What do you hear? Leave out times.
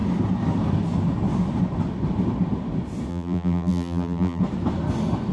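Passenger train coaches rolling past at close range: a continuous loud rumble with a repeated clickety-clack of wheels over the rail joints.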